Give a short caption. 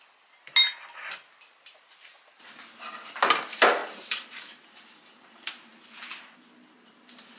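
Ceramic plates, bowls and cutlery clinking and clattering as dishes are cleared from a table: a series of separate knocks and ringing clinks.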